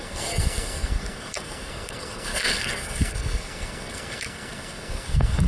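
Mostly quiet, with a few isolated sharp clicks, one sniff about two and a half seconds in, and a low rumble on the microphone near the end.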